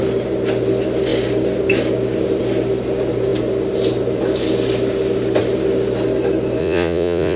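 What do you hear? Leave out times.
A spatula scraping and tapping against a frying pan in short, irregular strokes as fried eggs are loosened and flipped, over a steady low hum.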